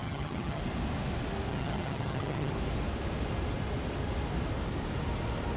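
Wide waterfall, a steady loud rush of white water pouring over a rock ledge.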